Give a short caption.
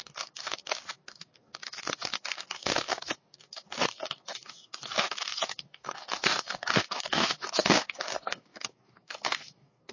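Plastic wrapping being torn and crinkled and cardboard packaging handled as a sealed trading-card box is opened by gloved hands, in irregular bursts of tearing and rustling.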